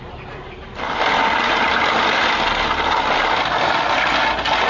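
River snails' shells clattering and grinding against each other and the aluminium basin as they are rubbed by hand in salted water: a dense, rapid rattle of many small clicks that starts about a second in.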